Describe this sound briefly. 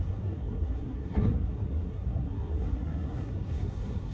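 Steady low rumble and hum of a ferry's interior while under way.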